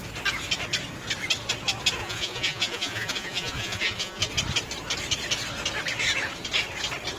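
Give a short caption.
Birds chattering: a fast, continuous run of clicks mixed with short chirps.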